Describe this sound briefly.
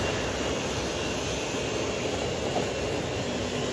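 Steady outdoor rushing noise, even throughout with no distinct events.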